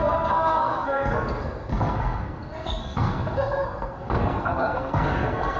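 A volleyball struck by players' hands four times, about a second apart, as a rally gets going, with voices in a large echoing gym.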